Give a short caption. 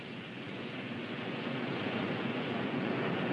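Rocket sled's rocket motors firing.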